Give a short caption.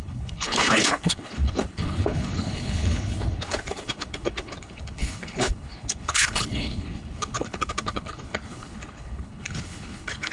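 Small #8 machine screws and nut inserts clinking as they are handled, with scattered clicks, light knocks and scrapes from a screwdriver driving them to fasten stepper motor driver modules to the base.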